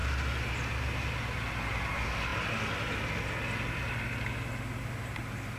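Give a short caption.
A road vehicle passing.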